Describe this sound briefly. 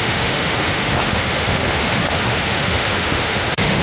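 Steady rush of a mountain stream running over rocks.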